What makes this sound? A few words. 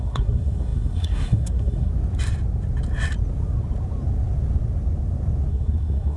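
pouring tea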